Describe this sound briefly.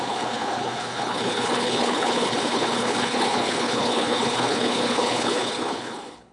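Drill press motor running steadily.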